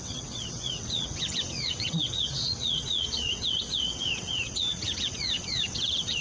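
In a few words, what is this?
seed finch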